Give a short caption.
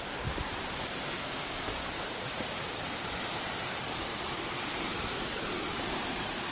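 Tall waterfall's steady rush of falling water.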